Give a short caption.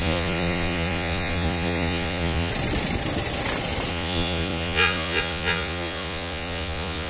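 Street traffic heard from a motorcycle moving slowly through a jam: a steady low rumble of wind and engine.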